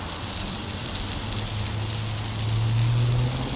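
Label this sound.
griddle sizzle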